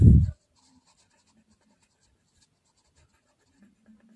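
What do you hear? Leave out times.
Mechanical pencil scratching short strokes on drawing paper, faint.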